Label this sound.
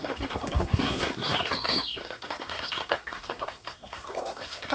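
chicken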